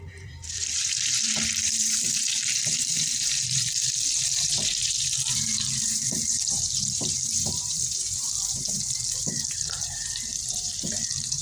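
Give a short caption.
Cooking preparation sounds.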